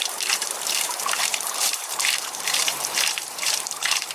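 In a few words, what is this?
trickling water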